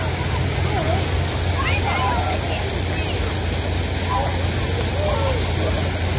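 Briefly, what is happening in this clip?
Steady rush of water from ornamental fountains and waterfalls, with faint distant voices over it.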